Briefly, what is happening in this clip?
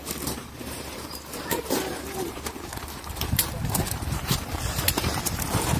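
Footsteps of several people walking on a gravel path, an irregular run of short crunching steps, with voices in the background.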